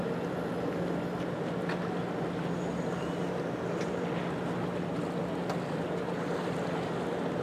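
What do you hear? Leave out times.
Wind and water noise on open water, over a steady low hum.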